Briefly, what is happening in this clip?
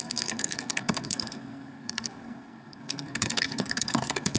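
Typing on a computer keyboard: quick runs of key clicks in bursts, broken by several short pauses.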